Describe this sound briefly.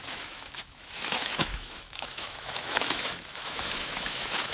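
Dry corn leaves and stalks crunching and rustling under footsteps, with irregular crackles.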